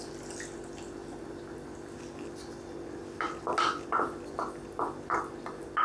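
Hot water poured from a bowl into a pan of beef curry, landing as a run of about eight short splashes and drips that start about three seconds in.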